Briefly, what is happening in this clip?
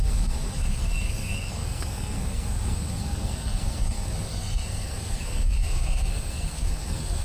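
Outdoor ambience: wind rumbling on the microphone with small groups of short bird chirps now and then, over a thin steady high tone.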